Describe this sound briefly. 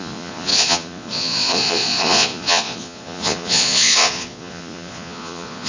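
Cordless impact driver driving screws through webbing straps into a wooden chair frame, in short stop-start bursts.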